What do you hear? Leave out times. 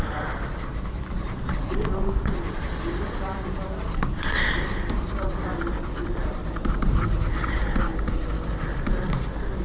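Stylus writing on a tablet: faint, scratchy handwriting strokes with a few sharper taps, over a steady low hum.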